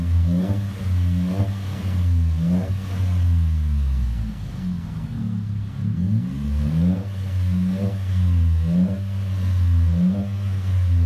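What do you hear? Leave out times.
2017 Chevrolet Colorado's 3.6-litre V6 running through a Flo-Pro split dual performance exhaust.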